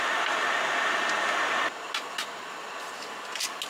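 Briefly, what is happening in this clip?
Eggs frying in a nonstick pan on a gas camping burner.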